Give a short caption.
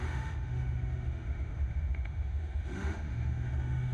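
Engine of a vintage MG racing special under hard acceleration, heard from the tail of the open car: the revs climb and drop back sharply again and again as the driver works through the gears. A constant deep rumble runs beneath it.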